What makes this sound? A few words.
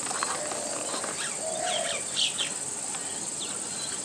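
insects and birds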